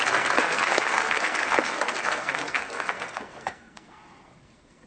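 Audience applauding, the clapping thinning and dying away about three and a half seconds in.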